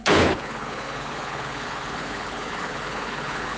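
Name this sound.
tractor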